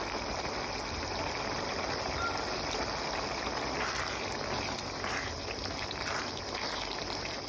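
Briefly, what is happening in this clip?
Tomato sauce with ground pork simmering and bubbling in a wok, a steady sizzling hiss with a few short clicks and scrapes of a silicone spatula against the pan.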